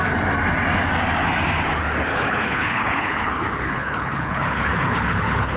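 Steady rushing noise of road traffic, easing a little about four seconds in.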